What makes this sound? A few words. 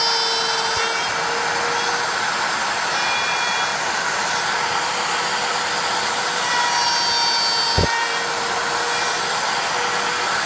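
router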